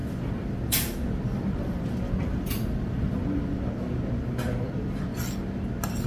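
Metal fork and spoon clinking and scraping against a dinner plate in scattered single clinks, the loudest about half a second in, over a steady low background hum.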